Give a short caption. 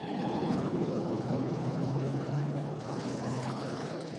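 An ambulance van's engine runs hard as it accelerates away, with rushing road and tyre noise.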